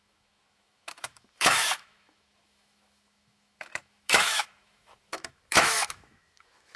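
Metabo HPT cordless 21-degree framing nailer firing three times, a sharp shot each time with small clicks just before it, tacking round-head nails through OSB wall sheathing into the framing. A low steady rushing sound comes in near the end.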